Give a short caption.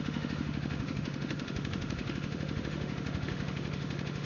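Two-wheel walking tractor's single-cylinder diesel engine running steadily as it works a flooded paddy, fading gradually as the tractor moves farther away.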